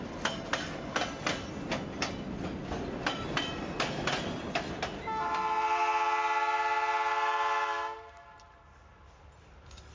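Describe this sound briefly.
Freight wagons rolling past close by, their wheels clicking rapidly and steadily over the rail joints.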